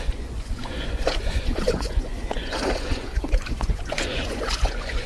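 Water sloshing and splashing at irregular moments as a hooked pike thrashes near the bank while being played in on the rod.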